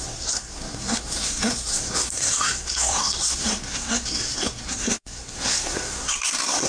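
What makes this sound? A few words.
ice chewing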